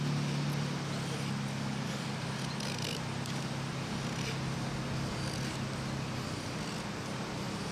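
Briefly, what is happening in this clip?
A motor engine running steadily.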